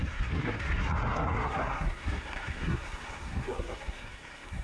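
Wind buffeting the microphone and mountain bike tyres rolling and crunching over loose gravel on a downhill track, heaviest for the first couple of seconds, then easing. A short tone that rises and falls comes about three-quarters of the way through.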